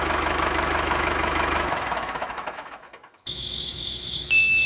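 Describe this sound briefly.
Miniature tractor's motor running steadily with a low rhythmic pulse.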